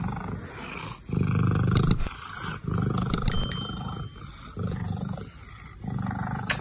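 Domestic cat purring loudly, a deep rumble likened to a refrigerator, coming in about five phrases with short breaks for breath.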